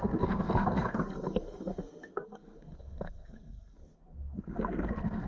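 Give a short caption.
Scuba diver breathing through a regulator underwater.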